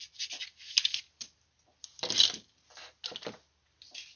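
Stiff cardstock rustling and scraping as it is handled, folded open and slid flat on a cutting mat, in short irregular bursts with a louder one about two seconds in.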